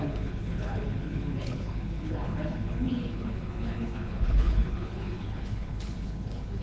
tree with strips, Grožnjan, Croatia - winter
winter sonic ambience in small istrian town, tree with tiny strips all-over tree crown, trunks sawing as typical identifier of the season